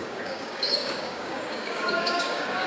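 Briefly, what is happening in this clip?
A basketball being dribbled on a hardwood gym floor over the steady murmur of a crowd in the stands.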